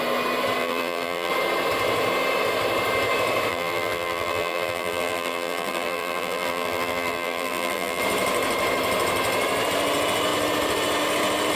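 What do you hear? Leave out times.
Moulinex electric hand mixer beating egg whites and sugar for meringue in a glass bowl.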